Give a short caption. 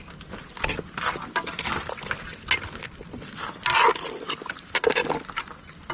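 Metal ladle stirring simmering broth and clinking against an aluminium cooking pot, in irregular knocks and scrapes. A few short, louder calls come in between.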